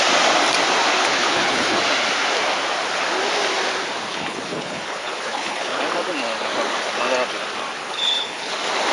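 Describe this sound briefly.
Small waves washing onto a beach.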